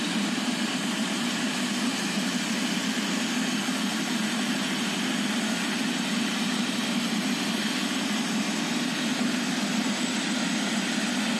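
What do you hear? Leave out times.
Turbine helicopter idling on the ground, a steady engine roar.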